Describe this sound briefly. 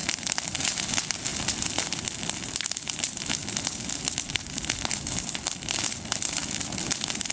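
Bonfire of freshly pruned olive branches crackling steadily, a dense rapid crackle of burning leaves and twigs.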